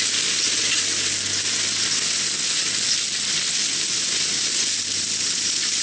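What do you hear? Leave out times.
Tractor-driven Graecus flail mulcher shredding a stand of tall reeds: a steady, dense hiss of chopping over the low hum of the tractor engine.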